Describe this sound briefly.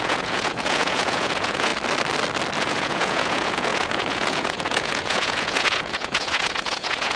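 Wind buffeting the microphone.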